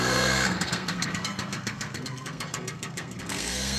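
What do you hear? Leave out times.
Motorcycle engine running close by. Its pitch shifts.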